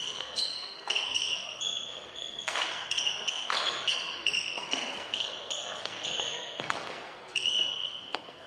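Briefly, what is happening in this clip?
Badminton rally: rackets striking the shuttlecock back and forth in repeated sharp hits, among frequent high squeaks of players' shoes on the court floor.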